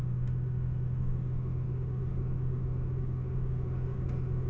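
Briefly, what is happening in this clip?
A steady low mechanical hum at one constant pitch, running evenly with a rumble beneath it.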